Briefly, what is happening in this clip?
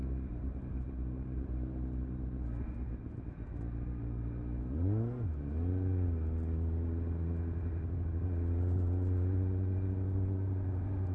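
Suzuki GSR750's inline-four engine through a Fuel stainless round MicroMini exhaust with the dB-killer fitted, running at town speed.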